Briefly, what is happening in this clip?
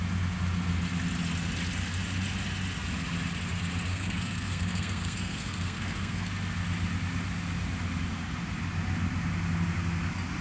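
Rice combine harvester's diesel engine running steadily, a low, even hum.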